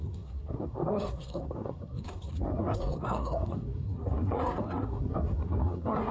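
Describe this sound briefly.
Wind buffeting the microphone: a heavy, gusting low rumble.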